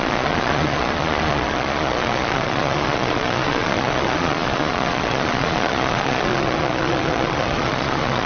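Steady loud rush of heavy rain and floodwater pouring down a street, with the low hum of car engines driving through the water beneath it.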